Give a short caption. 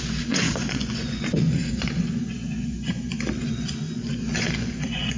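Handling noise from tying thin cord around leather on a wooden hiking stick: rustling with a few sharp clicks and knocks.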